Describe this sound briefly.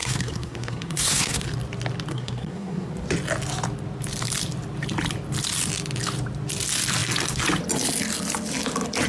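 Hands pressing and squeezing slime packed with small foam beads, giving a dense run of sharp crunches and crackles.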